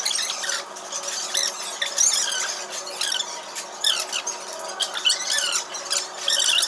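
Close-up eating sounds: wet chewing and lip smacking from rice and grilled chicken eaten by hand. There are many short, irregular high squeaky smacks throughout.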